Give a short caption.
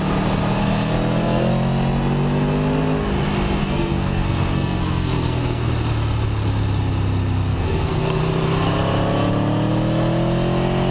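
Aprilia Tuono V4 1100 RR's V4 engine heard from on board while riding, its pitch rising and falling again and again as the throttle is opened and closed through the bends.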